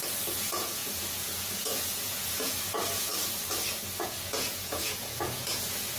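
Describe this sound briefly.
Metal spatula scraping and knocking against a wok as tomatoes and green chillies fry in oil, with a steady sizzle underneath.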